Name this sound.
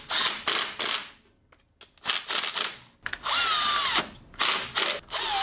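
impact driver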